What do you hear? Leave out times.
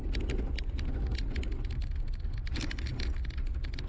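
Jeep Wrangler TJ driving on a rough dirt road, heard from inside the cab.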